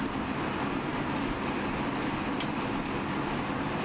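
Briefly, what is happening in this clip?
Large drum shop fan running steadily.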